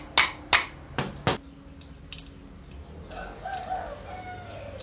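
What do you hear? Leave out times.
Parts of a disassembled rotary hammer drill being handled and fitted into its aluminium housing: scattered clicks and knocks.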